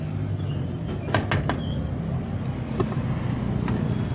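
Steel ladle clinking against stainless-steel pots: three quick ringing clinks about one and a half seconds in, then two lighter clicks later. A steady low rumble runs underneath.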